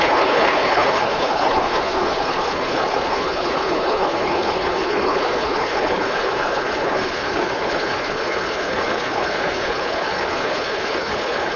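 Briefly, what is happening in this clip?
G-scale model steam locomotive and its freight cars rolling along the layout track, making a steady running noise that fades slightly as the train moves on.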